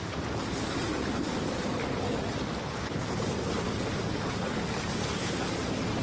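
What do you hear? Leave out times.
Canal taxi boat running past on the water: a steady engine drone mixed with the wash of churned water.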